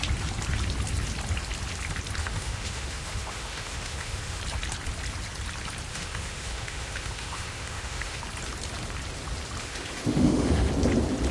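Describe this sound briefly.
Steady rain with rolling thunder.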